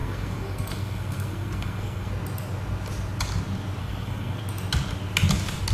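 Scattered single clicks from a computer keyboard and mouse, irregularly spaced, over a steady low hum.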